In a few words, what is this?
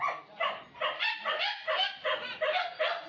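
dog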